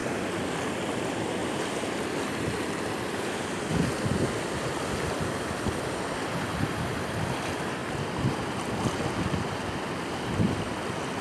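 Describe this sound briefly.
Muddy floodwater rushing and churning as it pours over a broken earthen embankment, a steady rush of water. Gusts of wind buffet the microphone now and then.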